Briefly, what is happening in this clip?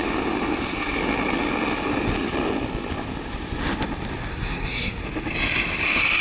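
Skis sliding over packed, groomed snow with wind rushing over the microphone.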